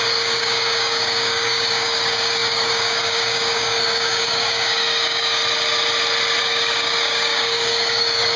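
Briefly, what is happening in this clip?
Festool Domino DF 500 joiner starting up and running steadily while plunge-cutting slots for 6 mm dominoes in a wooden rail, its dust extractor drawing through the attached hose. The motor spins up quickly to a steady whine that holds at an even level.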